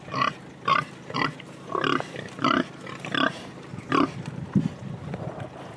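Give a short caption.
Pig grunting at close range.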